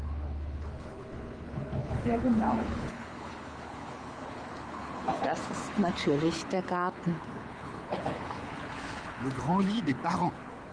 Ellerholzbrücken - Gegenort
Agentin 006, Agentur für Identität; Erster Versuch.
Hamburg, Germany, October 2009